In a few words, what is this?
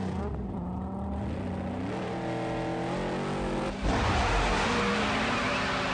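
car engine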